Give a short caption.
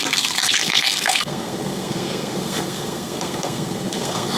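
Stockpot of frozen vegetable scraps and chicken bones heating on the hob.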